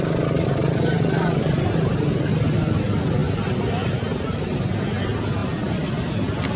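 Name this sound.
vehicle engine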